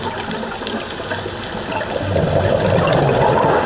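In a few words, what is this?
scuba bubbles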